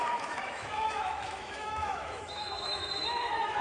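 Indoor volleyball gym between rallies: spectators and players chattering, with a ball bouncing on the hardwood floor. A short, high steady whistle sounds about two and a half seconds in.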